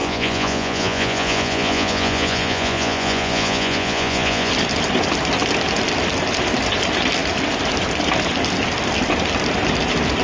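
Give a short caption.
Rain falling steadily during a thunderstorm.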